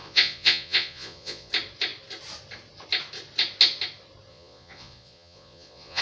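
Knife blade chopping on a cutting board: quick, sharp strokes about three to four a second, stopping about four seconds in, with one last stroke near the end.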